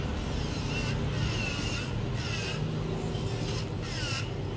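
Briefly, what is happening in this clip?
Electric nail drill grinding an acrylic nail, its high whine dipping in pitch again and again as the bit presses into the nail, over a steady low hum.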